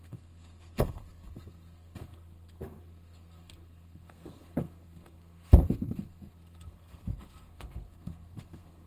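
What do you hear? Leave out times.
Firewood rounds being unloaded and stacked, knocking against each other and against the wooden floor of the shed.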